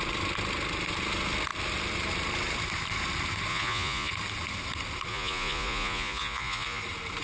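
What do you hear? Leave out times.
Go-kart engine heard onboard, its pitch rising several times as it accelerates out of corners, over a steady hiss of wind and wet-track spray. Scattered sharp clicks and ticks sound throughout.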